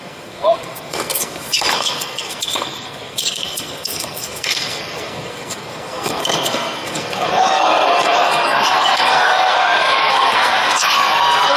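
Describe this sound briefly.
Tennis ball struck back and forth with racquets in a rally on a hard court.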